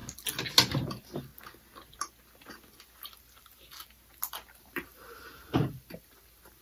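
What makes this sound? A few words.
chewing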